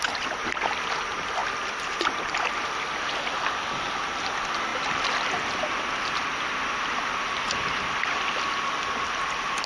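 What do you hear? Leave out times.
River water rushing past a kayak in choppy current, with many short splashes and drips from paddle strokes.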